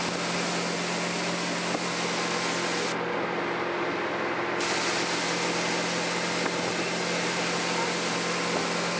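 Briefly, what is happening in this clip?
Ski boat engine running at a steady pitch while towing a water skier, over the constant hiss of spray and the churning wake.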